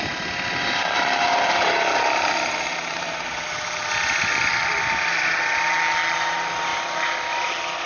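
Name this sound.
model helicopter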